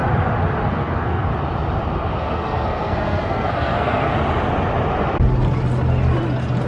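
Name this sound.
road traffic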